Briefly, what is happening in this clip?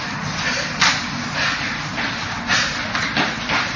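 Irregular slaps and knocks of forearms and hands meeting as two Wing Chun practitioners trade strikes and blocks at close range, a few sharper contacts standing out. Under them runs a steady background hiss.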